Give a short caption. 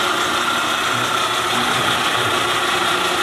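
Electric drive motor and gearing of a Pandjiris 3000 lb welding positioner running under power with a steady hum and a few fixed tones.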